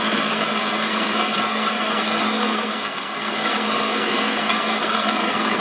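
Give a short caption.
A Quorn tool and cutter grinder's cup wheel grinding an end mill.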